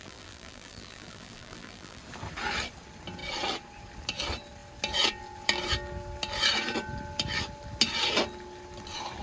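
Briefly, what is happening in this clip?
Garlic cloves being pounded in a wooden mortar: a run of irregular sharp knocks and taps. Later, a utensil stirring and striking the side of a large metal cauldron of stew.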